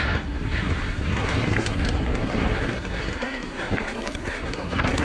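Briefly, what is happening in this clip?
Mountain bike ridden fast down a dirt trail: constant wind rumble on the camera's microphone, with tyres on dirt and the bike knocking and rattling over bumps. The noise dips briefly a few times.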